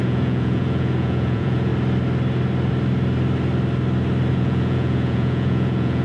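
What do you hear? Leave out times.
Passenger airplane cabin in flight: a steady engine drone with a strong low hum.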